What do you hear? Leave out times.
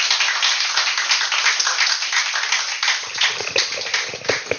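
Audience applauding.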